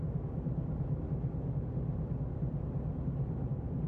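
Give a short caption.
Steady low rumble of a large container ship under way, unchanging throughout.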